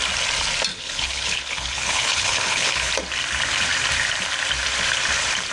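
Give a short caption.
Beef short ribs sizzling steadily as they fry in hot oil in a pot, with a few sharp clicks of a metal fork against the pot as the pieces are turned.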